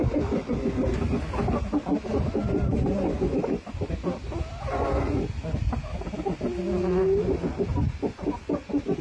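Black mottled Cochin chickens clucking continuously in short, repeated calls, with one longer drawn-out call about six and a half seconds in.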